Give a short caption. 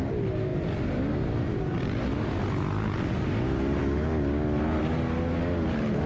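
Dirt bike engine racing, heard from a camera on the bike: its pitch climbs and drops again and again as the throttle is opened and closed.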